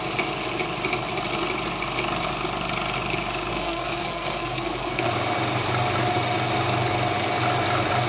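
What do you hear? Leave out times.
Magimix Compact 3150 Automatic food processor running steadily, its motor and blade grinding peanuts into peanut butter paste.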